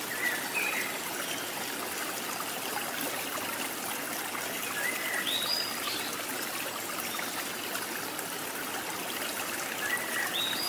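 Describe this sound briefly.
Steady flowing-water noise like a running stream.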